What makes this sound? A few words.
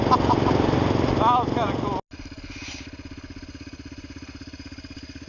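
ATV engine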